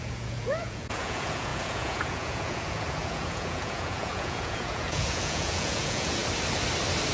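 Steady rush of water running over a small rocky cascade into a pond. It begins suddenly just over half a second in and gets louder about four and a half seconds in.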